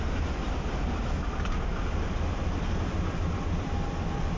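Passenger train of the Awam Express running along the line, a steady deep rumble with a rushing hiss over it and no distinct wheel clicks.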